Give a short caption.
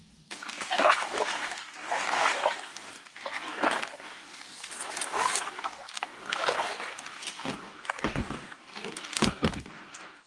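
Rowing.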